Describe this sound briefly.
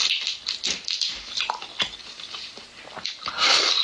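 Close-up eating sounds: wet chewing and lip smacking with many sharp clicks as sauce-coated prawn is bitten and chewed.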